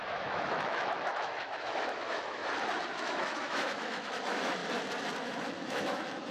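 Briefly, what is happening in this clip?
A pair of F-4EJ Kai Phantom IIs' twin J79 turbojets running at take-off power as the jets fly past.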